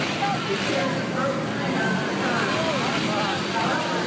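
Four-stroke dirt bike engines racing, their pitch rising and falling as the riders throttle on and off around the track, over crowd chatter.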